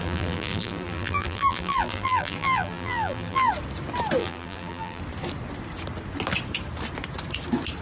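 Young dog whimpering: about seven short whines in quick succession, each falling in pitch. A run of sharp clicks follows in the second half.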